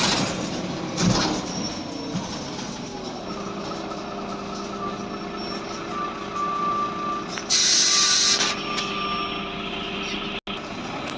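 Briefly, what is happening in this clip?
Heuliez GX 427 articulated diesel bus heard from inside the passenger cabin on the move: steady engine and drivetrain drone with body rattles and a few sharp knocks over bumps.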